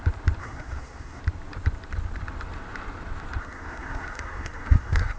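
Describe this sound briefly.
Mountain bike rolling over a loose gravel track: tyres crunching on the stones.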